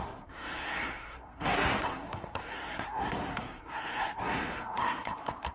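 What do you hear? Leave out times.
Hard breathing close to a phone microphone, under many irregular sharp pops of paintball markers firing.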